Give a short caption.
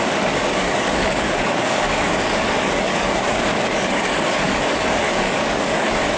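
Rain falling steadily: a loud, unbroken rush of noise with no separate drops or changes.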